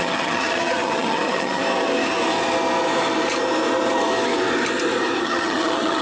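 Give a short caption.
Dyson DC24 upright vacuum cleaner running while it is pushed over carpet, a loud steady rush of air with a constant motor whine.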